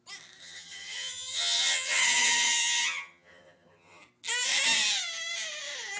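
Infant squealing loudly in two long, high-pitched vocalisations: the first climbs and holds for about three seconds, the second, after a short pause, lasts about two seconds and slides down in pitch at the end. Excited baby vocalising rather than distress.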